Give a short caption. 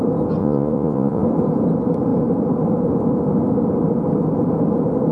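Steady in-flight cabin noise of an Airbus A320-232 heard from a seat over the wing: the even drone of its IAE V2500 turbofan engines and the airflow over the fuselage, with a steady hum running through it.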